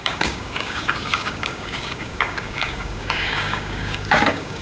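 Small cardboard advent-calendar box and its paper wrapping handled by hand: a run of light clicks and ticks as the box is opened, a brief soft rustle of paper about three and a half seconds in, and a sharper click just after four seconds.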